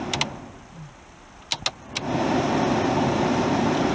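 VW Golf Mk2 heater blower fan switched off and spinning down. The control clicks twice, then three more times about two seconds in, as the fan is switched back on and rises again to a steady rush of air from the vents.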